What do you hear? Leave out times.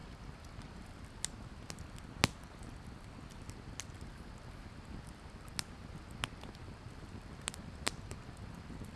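Wood campfire crackling.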